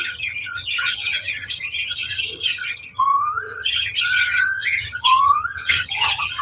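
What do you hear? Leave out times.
Indian ringneck parakeet calling: short rising whistles and squawks in three bursts, with a quieter stretch between them.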